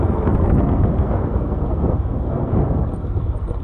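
Wind buffeting the microphone, a loud, steady rumble that covers everything else.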